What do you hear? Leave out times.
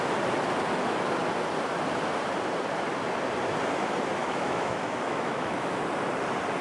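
Steady rushing of river water over rapids.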